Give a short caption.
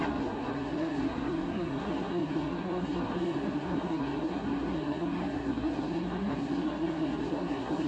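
JCB 3DX backhoe loader's diesel engine running steadily while its backhoe works in gravel.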